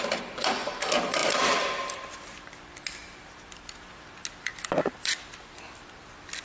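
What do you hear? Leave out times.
Metal clicks, knocks and clatter from a stainless-steel lockbox drawer being opened and shut and a key being worked in its lock, over close clothing and hand rustle on a body-worn mic.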